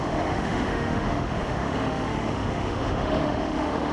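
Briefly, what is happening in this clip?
Dirt bike engine running hard under a rider on a motocross track, its pitch sweeping up several times as it revs out between gear changes.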